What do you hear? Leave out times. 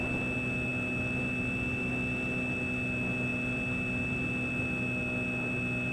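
Skywalker FPV plane's electric motor and propeller running steadily in flight, heard through the onboard camera: a steady high whine and low hum over air noise.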